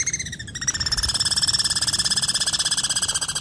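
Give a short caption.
Squirrel scolding.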